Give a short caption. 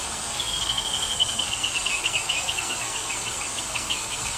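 Small birds chirping over a steady high hiss.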